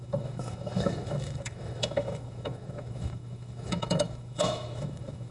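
Wrench and brake line fitting clicking and tapping in irregular small knocks as the line nut behind the disc brake caliper is worked loose, with one sharper metallic clink about four and a half seconds in. A low steady hum runs underneath.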